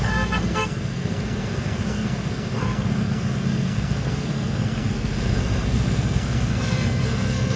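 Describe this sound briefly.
Truck cab interior while driving: the engine runs steadily under road noise.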